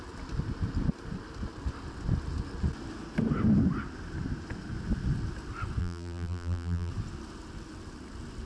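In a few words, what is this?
wind noise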